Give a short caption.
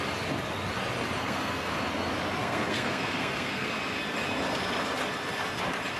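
Caterpillar excavator demolishing a building: its diesel engine runs steadily while the grapple tears and crushes debris, with scattered crashes and high metal squeals and scrapes.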